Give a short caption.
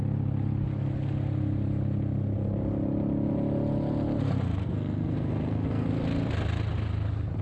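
Motorcycle engine running at highway speed, its pitch climbing slowly and dropping back several times as the throttle and gears change.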